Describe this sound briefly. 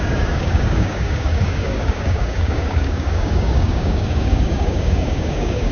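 Steady wash of running water from a garden stream or small waterfall, over a constant low rumble.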